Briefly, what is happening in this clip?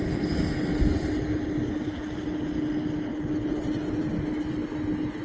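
Airbus A380's four jet engines on approach, a distant rumble that grows slowly louder, over a steady hum and wind buffeting the microphone. One short knock comes late on.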